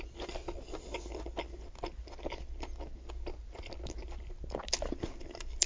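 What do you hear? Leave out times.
Close-miked biting and chewing of a Wendy's Dave's Bacon Classic burger with bacon, lettuce, tomato, pickles, onion, ketchup and mayo: wet smacking clicks and soft crunches.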